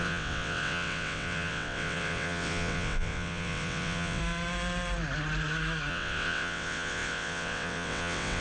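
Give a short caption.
Racing kart engine at full race revs, recorded on board: its pitch climbs steadily on the straights and drops sharply as the kart slows for corners, several times over.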